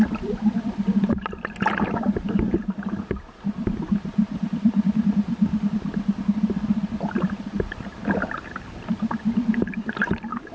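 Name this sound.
boat motor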